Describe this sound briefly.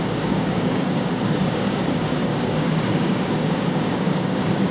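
Steady, loud rushing of the electric blower fans that keep inflatable bounce houses inflated, with a faint constant hum underneath.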